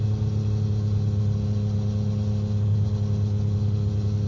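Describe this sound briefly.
Exhaust note of a 2017 Triumph Street Triple 765R's inline three-cylinder engine through an SC Project SC1-R titanium exhaust, with no wind noise, cruising under steady light throttle.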